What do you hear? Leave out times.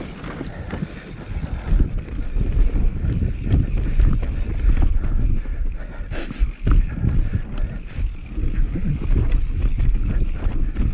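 Wind buffeting the camera microphone over the rumble of knobby tyres on dry dirt singletrack as a Giant Reign full-suspension mountain bike descends, with frequent knocks and rattles from the bike over roots and rocks. It runs quieter in a few stretches and louder in others.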